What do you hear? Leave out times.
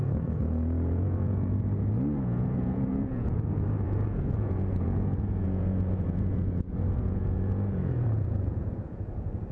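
Motorcycle engine running under way, its pitch rising and falling with the throttle and gear changes.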